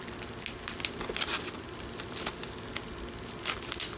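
Clear plastic sleeve crinkling and crackling as it is handled, in scattered short crackles, the loudest near the end.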